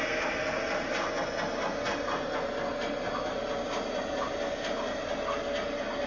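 LGB G-scale model trains running on garden-railway track: a steady electric motor-and-gear hum with irregular light clicks of wheels on the rails.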